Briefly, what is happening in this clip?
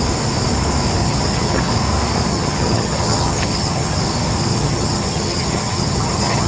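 Steady high-pitched chirring of an outdoor insect chorus, unbroken throughout, with a few faint light ticks now and then.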